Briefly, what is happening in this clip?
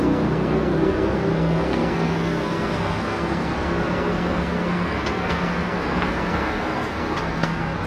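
City street traffic.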